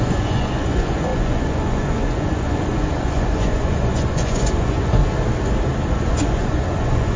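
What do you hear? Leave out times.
Steady low machinery rumble with a faint steady whine above it and a few light clicks scattered through.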